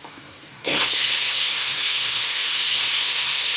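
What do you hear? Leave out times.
Pressure cooker letting off steam.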